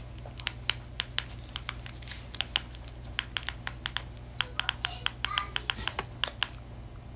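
Plastic buttons of a handheld TV remote control being pressed over and over, a fast, irregular run of sharp little clicks lasting several seconds, over a faint steady low hum.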